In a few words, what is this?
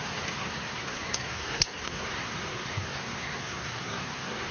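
stream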